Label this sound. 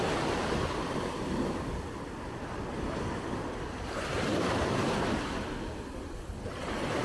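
ocean waves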